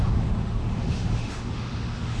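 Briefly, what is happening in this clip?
Steady low rumble and hum of outdoor background noise.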